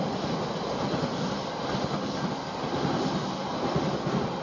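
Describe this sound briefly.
Intermodal container freight train's flat wagons rolling past at speed: a steady, loud rumble of steel wheels on rail, with a faint high-pitched ring above it.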